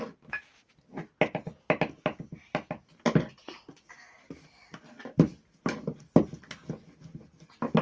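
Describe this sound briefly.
Hands slapping and patting roti dough on a wooden board.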